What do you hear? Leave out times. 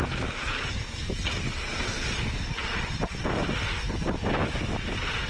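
Mountain bike riding a dirt trail, heard from a camera on the bike or rider: a steady wind rumble on the microphone over tyres rolling on dirt, with frequent knocks and rattles as the bike hits bumps.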